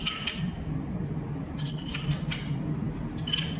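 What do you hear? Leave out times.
Short clusters of ringing metal clinks and rattles from hand work on an old shower valve's brass stems.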